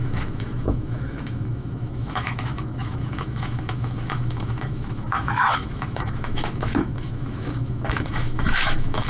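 Chrome-finish trading cards being flipped through by hand, one card slid past the next: soft swishes and light clicks of card against card. A louder rustle near the end.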